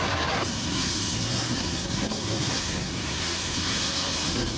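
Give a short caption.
Heavy vehicle engines running steadily, from a mobile crane lifting a motor yacht and a boat transporter in the yard.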